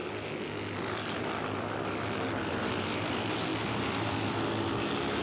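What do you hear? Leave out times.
Speedway motorcycles' single-cylinder 500 cc methanol engines running hard in a race, a steady loud drone as the bikes are powered through a bend.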